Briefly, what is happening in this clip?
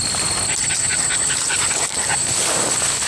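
Insects trilling steadily in tall grass, a high thin sound with a faint regular pulse.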